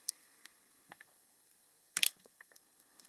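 Small plastic inline cord switch being prised apart: light plastic clicks, then one sharp snap a little over two seconds in as the case halves come apart, followed by a few lighter clicks and a soft rustle of handling.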